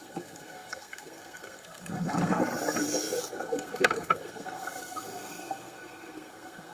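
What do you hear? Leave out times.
Underwater recording of a scuba diver's exhaled bubbles rushing out of the regulator.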